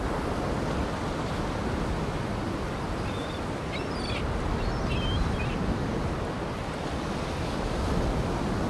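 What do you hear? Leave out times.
Waves breaking and washing ashore in a steady rush of surf.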